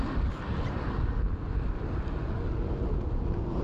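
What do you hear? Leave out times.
Road traffic heard from a moving bicycle: cars passing close by, with wind rumbling on the microphone in uneven swells.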